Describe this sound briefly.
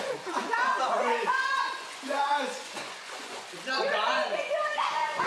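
Water splashing and churning as two swimmers thrash through a small pool.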